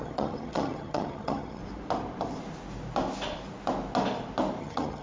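A pen writing on a board: a string of short taps and scratches from the strokes, about three a second and unevenly spaced, as the words are written out by hand.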